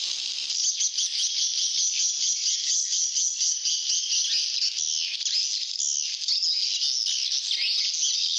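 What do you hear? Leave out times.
Swiftlet lure call, the 'mother sound' played to draw edible-nest swiftlets into a bird house: a dense, unbroken, high-pitched chattering twitter of many swiftlet chirps.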